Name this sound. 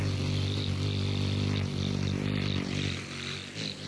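hummingbird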